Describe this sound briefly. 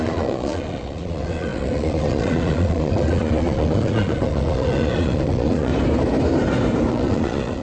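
Norfolk Southern intermodal freight train of container and trailer well cars passing at speed over a grade crossing: a loud, steady rumble with a rhythmic clatter of wheels on the rails.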